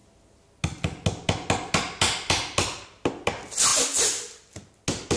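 Plastic protective film being peeled off the face of a roof edge trim: starting about a second in, a quick run of sharp crackles, about four a second, then a longer ripping hiss in the middle and two more crackles.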